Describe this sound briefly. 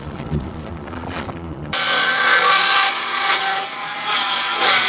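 Wooden boards knocking and thumping as they are handled against the frame.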